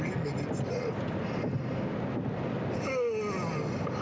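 Steady road and engine noise inside a moving car, with a man's voice briefly near the start and again near the end.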